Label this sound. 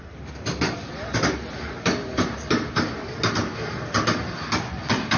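knocking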